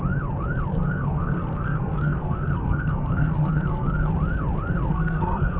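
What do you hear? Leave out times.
Police car siren in a fast yelp.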